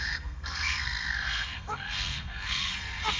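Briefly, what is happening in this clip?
Domestic geese honking and gabbling over and over in quick series, over a steady low rumble.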